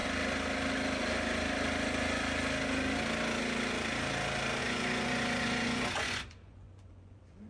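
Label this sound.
power tool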